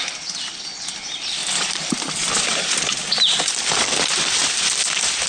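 Leaves and twigs rustling and crackling as a person pushes on foot through blackberry briars and undergrowth, growing louder about halfway through.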